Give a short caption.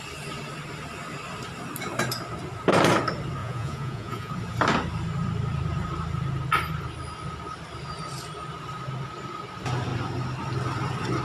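Sharp metal knocks and clinks from work on a car A/C compressor clutch with a steel gear puller: a few single knocks.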